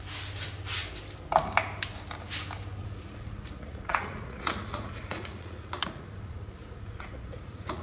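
Cat eating wet cat food from a foam tray: chewing, with several sharp clicks and smacks over a steady low hum.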